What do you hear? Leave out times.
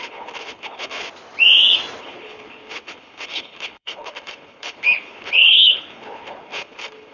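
A potoo singing.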